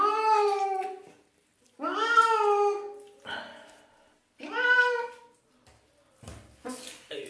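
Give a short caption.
A wet tuxedo cat meowing over and over while being bathed.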